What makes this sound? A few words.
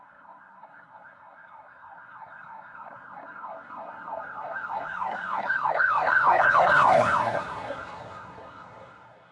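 siren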